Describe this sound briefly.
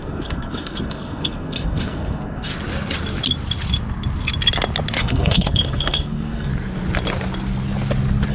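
Metal climbing hardware, carabiners and rope devices, clinking and jangling in irregular sharp clicks as a tree climber moves on the rope, over a low hum.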